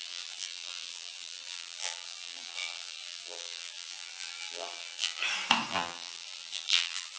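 Steady faint background hiss with scattered soft clicks and tissue rustles. About five and a half seconds in there is a short, low throaty sound.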